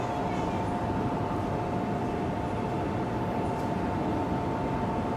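Coupled Shinkansen train, an E3-series Tsubasa leading an E2-series Yamabiko, running past at platform speed: a steady rumble with a constant two-note hum over it.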